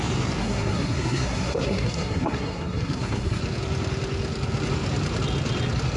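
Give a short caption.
Steady low engine rumble of a busy street.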